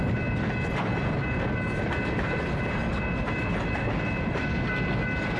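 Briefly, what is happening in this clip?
Freight cars (boxcars, a centerbeam flatcar and tank cars) rolling steadily past at close range, their steel wheels rumbling and clicking over the rail joints. A steady high ringing tone runs over the rumble throughout.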